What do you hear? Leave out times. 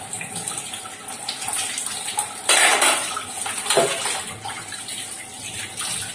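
Tap water running into a kitchen sink as steel and plastic dishes are rinsed and washed by hand.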